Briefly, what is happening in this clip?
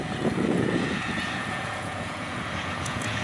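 Diesel freight locomotive running with its train, a steady low rumble of engine and wheels.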